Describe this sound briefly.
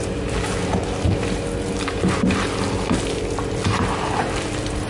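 Wooden spoon stirring stiff cookie dough in a glass bowl: soft squishing scrapes with irregular sharp knocks of the spoon against the glass.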